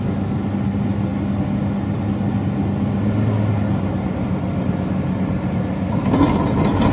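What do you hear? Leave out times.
Cat D6N LGP crawler dozer's diesel engine idling steadily.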